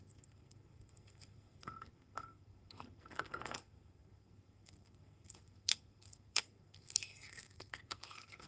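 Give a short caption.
Blue glitter slime squished and pulled out of a thin clear plastic container by hand: irregular bursts of crackling and tearing noise with sharp clicks, broken by quieter pauses.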